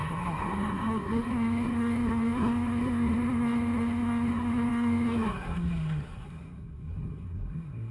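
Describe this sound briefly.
Nissan 240SX (S13) drift car's engine revving hard.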